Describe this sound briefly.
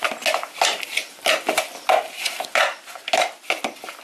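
Teaspoon stirring shredded chicken and spring onion filling in a plastic mixing bowl.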